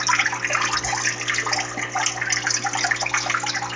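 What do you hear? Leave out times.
Water running and trickling steadily over a constant low electrical hum.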